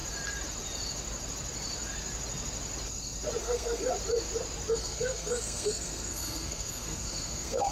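Eurasian jay feeding at a seed-covered wooden stump: from about three and a half seconds in, an irregular run of short low taps, with a few more near the end, over faint steady insect-like chirping.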